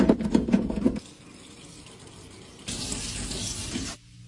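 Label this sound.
scrubbing brush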